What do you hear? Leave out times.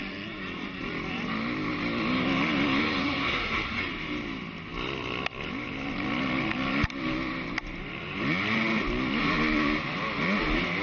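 MX2 motocross bike engine heard on board while racing, revving up and falling back over and over as the pitch rises and drops. A few sharp knocks stand out from the engine.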